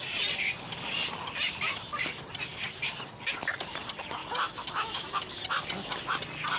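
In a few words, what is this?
heron chick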